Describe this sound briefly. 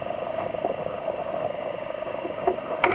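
Scuba breathing heard underwater.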